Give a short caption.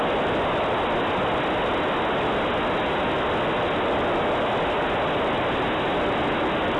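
E-flite P-47D Thunderbolt RC model in flight, heard from its onboard camera: its electric motor and propeller run steadily under heavy wind noise on the microphone. The sound is a loud, even noise with a faint steady whine under it.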